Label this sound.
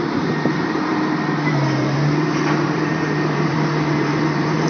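road roller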